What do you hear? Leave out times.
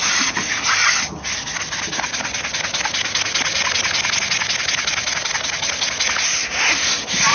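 Wet magic eraser (melamine foam) scrubbed rapidly back and forth over vinyl boat-seat upholstery to lift mildew, a rasping rub of many quick strokes.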